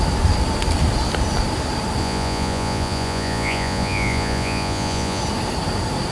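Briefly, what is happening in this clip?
Insects stridulating in the background: a continuous high-pitched trill.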